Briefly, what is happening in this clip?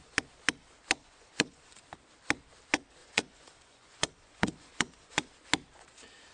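Small hatchet chopping a point onto a thin wooden stake held against a log.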